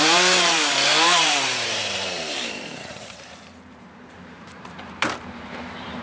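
Stihl chainsaw cutting into a wooden bear carving, the engine revving up and down with each pass. About two and a half seconds in it is let off and winds down, and a sharp knock comes a couple of seconds later.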